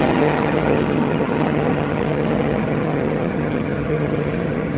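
MTR Kwun Tong Line metro train running away from the platform into the tunnel. Its rumble slowly fades, with a steady tone running through it.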